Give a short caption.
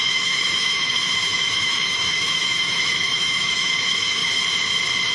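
Jet fighter's turbine engine running steadily on the ground, a high whine holding at several fixed pitches.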